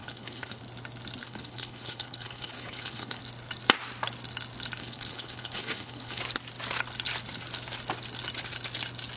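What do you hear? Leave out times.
Oil sizzling and crackling in a cast-iron Dutch oven as spices fry.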